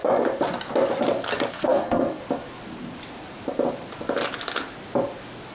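Flour and shortening being worked together by hand in a mixing bowl for pie crust: irregular soft crunching and squeezing sounds, busy at first, then sparser, with another cluster about four and a half seconds in.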